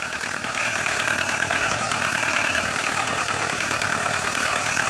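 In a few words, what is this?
tractor engine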